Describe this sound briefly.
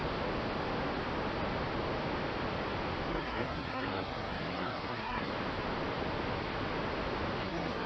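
Steady rushing hiss of airflow over a flying model aircraft's onboard camera microphone, with a faint steady tone underneath.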